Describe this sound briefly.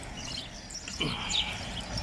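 Small birds chirping in short, scattered high-pitched calls, over a faint low steady hum.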